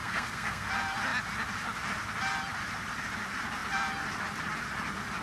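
A huge flock of domestic laying ducks quacking all at once in a dense, unbroken din. One clearer call stands out above the mass about every second and a half.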